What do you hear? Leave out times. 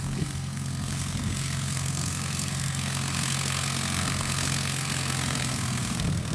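Baby Ace light plane's engine and propeller running at a steady low power, growing gradually louder as the plane comes closer.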